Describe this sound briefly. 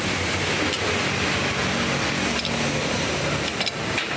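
Steady loud hum and hiss of running machinery.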